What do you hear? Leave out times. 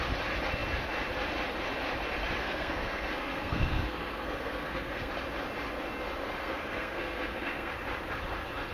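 Long freight train of autoracks and mixed cars rolling away on the rails: a steady rumble with wheel clatter that slowly fades.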